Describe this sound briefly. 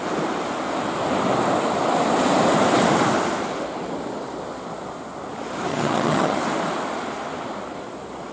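Small waves washing onto a sandy beach.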